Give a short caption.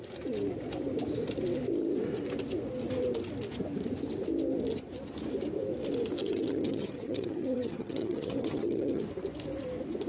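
Domestic pigeons cooing in a loft, several birds' low cooing overlapping without a break.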